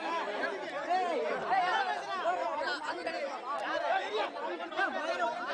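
A crowd of men talking and arguing over one another at close range, many voices at once with no break.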